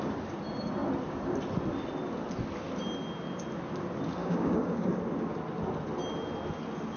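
Rolling thunder rumbling on without a break, swelling about half a second in and again about four and a half seconds in, with a sharper jolt near the end. Steady rain patters underneath.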